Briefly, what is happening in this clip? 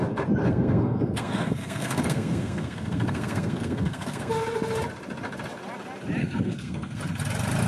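Mahindra 265 DI tractor's three-cylinder diesel engine working under load as it hauls a fully loaded trolley of soil up a bank.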